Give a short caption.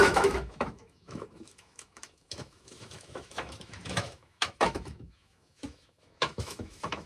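Firewood being handled and stacked into a slatted wooden pallet woodshed.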